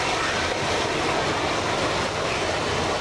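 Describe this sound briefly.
Giant mining haul truck running as its raised bed tips out a load of rock, a steady, even mechanical noise that does not change.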